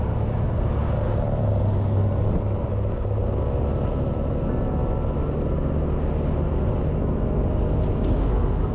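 Steady engine and road noise of a vehicle under way, heard from on board, with a continuous low rumble.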